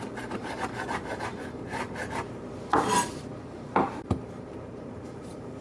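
Chef's knife chopping fresh rosemary and thyme leaves on a wooden cutting board: quick blade taps, about five a second, for the first two and a half seconds, then a few single louder knocks about three and four seconds in.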